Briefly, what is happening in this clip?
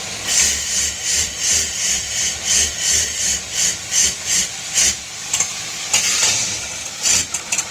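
Borewell drilling rig blowing water and rock slurry up out of the bore at the well head: a steady rushing hiss over the rig's engine running.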